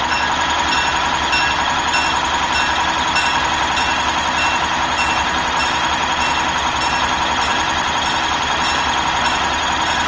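EMD GP7 diesel locomotive, its 16-cylinder two-stroke 567 engine running steadily as it rolls slowly, with a high ringing struck about twice a second, typical of its bell.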